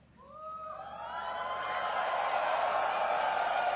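Large audience cheering, whooping and applauding. It starts with a few rising whoops about half a second in and builds to a steady roar of applause over the next two seconds.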